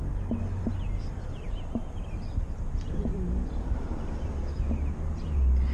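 Wind and road rumble on a bicycle-mounted action camera rolling slowly over asphalt, with a few light knocks and some short high chirps, and a brief louder rush near the end.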